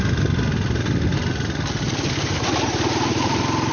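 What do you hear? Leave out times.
Motorcycle engine running under way. The engine note rises and falls several times with the throttle.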